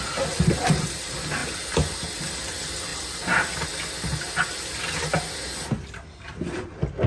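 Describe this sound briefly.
Kitchen tap running into the sink while raw meat is rinsed under it, with scattered knocks and splashes.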